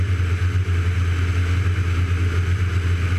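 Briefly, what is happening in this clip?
Van's RV-9A's piston engine and propeller running steadily at climb power, a constant low drone, heard from a camera under the wing.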